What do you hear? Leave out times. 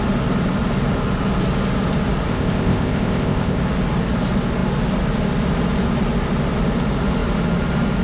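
Wirtgen W1200F cold asphalt milling machine at work, its diesel engine running loud and steady under load as it creeps forward stripping the road surface.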